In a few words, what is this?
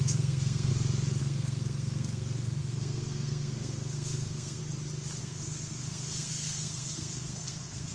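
vehicle engine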